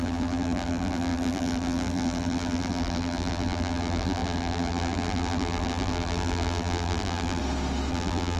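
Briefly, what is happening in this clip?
Diesel engine of a Bomag tandem asphalt roller running steadily as it compacts fresh asphalt, a continuous low hum with a steady drone above it.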